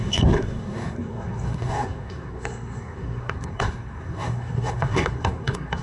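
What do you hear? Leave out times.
Metal spoon clicking and scraping against a plastic container as it stirs chunks of avocado. Sharp clicks come at scattered moments.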